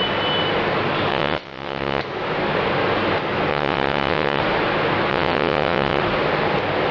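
Steady hiss with a low hum underneath. It drops out suddenly about a second in and builds back within a second.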